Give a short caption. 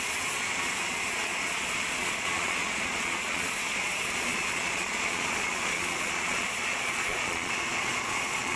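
Sawmill headsaw machinery running steadily, a constant mechanical hum with a hiss over it and no break or change.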